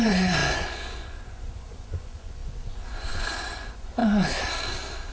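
A sleeping person snoring: two loud snores about four seconds apart, each falling in pitch, with a softer breath drawn in between.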